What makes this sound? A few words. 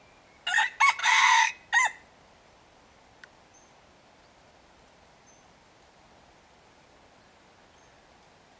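rooster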